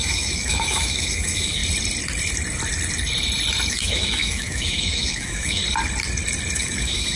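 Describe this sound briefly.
Eastern box turtles biting at Reptomin food sticks on a plastic feeding tray.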